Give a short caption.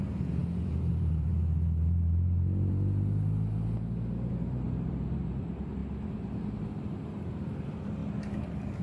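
Motor traffic passing on a highway: a low engine drone that swells and fades as vehicles go by, over steady road noise.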